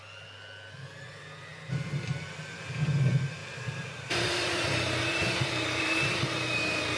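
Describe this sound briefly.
Kenwood electric hand mixer running, its beaters creaming butter and sugar in a mixing bowl.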